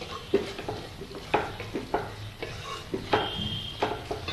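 A spoon stirring the mashed chickpea-and-vegetable pani puri filling in a pan on the stove, with a dozen or so irregular knocks and clinks against the pan, some briefly ringing.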